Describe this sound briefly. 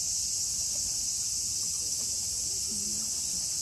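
A summer chorus of cicadas in the park trees: a steady, high-pitched drone that does not pause or change.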